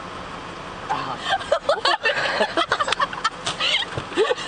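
People giggling and laughing in short bursts, starting about a second in, over a steady low hum inside the car.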